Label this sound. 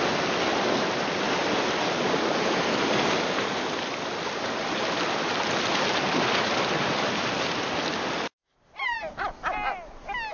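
ocean waves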